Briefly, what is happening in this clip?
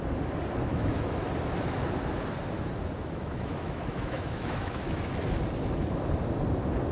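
Ocean surf breaking and washing up a black sand and pebble beach.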